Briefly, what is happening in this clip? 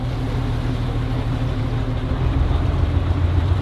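Passenger boat's engine running with a steady, low, rapidly pulsing note.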